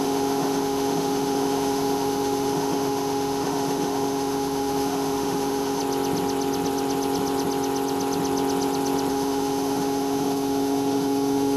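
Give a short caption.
MH-1 helicopter's engine and main rotor running steadily on the ground, a continuous mechanical drone at constant pitch, with the rotor turning at speed for a blade track check.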